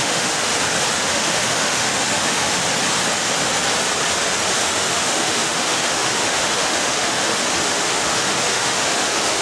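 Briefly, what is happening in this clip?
Roaring River whitewater pouring over boulders at the Alluvial Fan waterfall: a loud, steady rush of falling and churning water.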